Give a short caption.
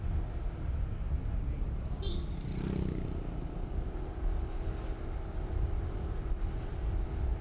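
Motorcycle running along city streets, with wind noise on the camera's microphone.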